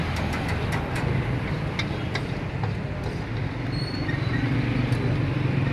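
Steady low engine-like rumble with a noisy background, broken by scattered light metallic clicks of tongs and a spatula on a flat steel griddle and wok.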